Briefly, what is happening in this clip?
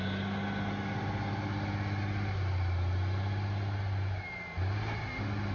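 Zetor tractor's diesel engine running hard under load.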